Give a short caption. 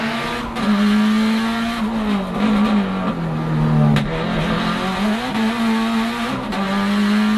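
Turbocharged 2.0-litre four-cylinder engine of a 500 hp modified Lancia Delta Integrale Evoluzione, heard from inside the cabin under hard track driving. The note rises and drops in pitch over and over as the car accelerates and lifts off for corners.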